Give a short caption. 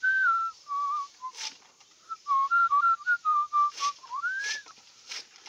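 A person whistling a wandering tune.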